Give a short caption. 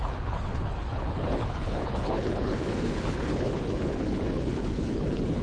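Heavy wind buffeting on the microphone over the rumble of a moving vehicle.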